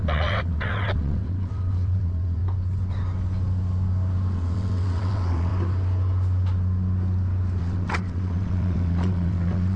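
Truck engine running with a steady low drone. Two short rattles come about half a second in, and a sharp click a little after eight seconds.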